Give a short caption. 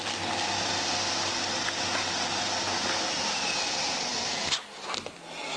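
Vacuum cleaner running steadily, sucking the air out of a plastic storage bag through a 3D-printed vacuum valve.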